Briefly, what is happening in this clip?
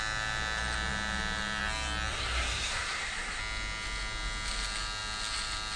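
Electric beard trimmer buzzing steadily as it is run over facial stubble, with scattered small clicks as the blade moves on the skin.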